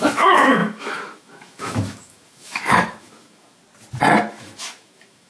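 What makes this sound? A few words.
dog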